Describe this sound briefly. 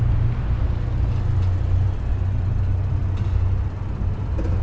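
Parked car's engine idling with a steady low rumble in a concrete parking garage.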